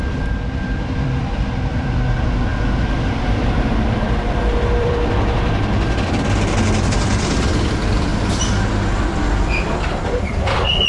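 Diesel locomotive standing at a platform, its engine running with a steady low rumble. Near the end come a few sharp clicks and a brief high squeak.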